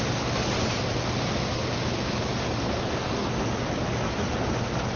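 Whitewater of a waterfall rushing steadily over rocks.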